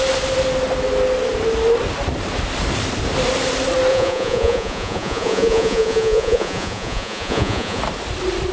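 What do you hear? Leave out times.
Wind and rushing sea around a racing trimaran under way in rough water, with wind buffeting the microphone.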